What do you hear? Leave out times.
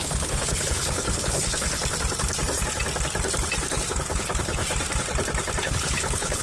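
Engine-driven sugarcane crusher running steadily, the engine going with an even, rapid knock that does not change in speed.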